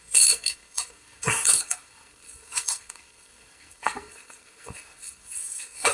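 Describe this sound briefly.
Metal clinks and clicks as steel gearbox shafts and tools are handled in the open aluminium crankcase of a Yamaha V80 engine. A few sharp clinks are spread out.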